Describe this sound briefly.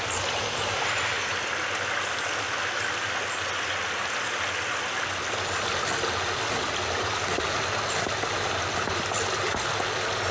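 Running or bubbling water, a steady rushing that slowly grows louder.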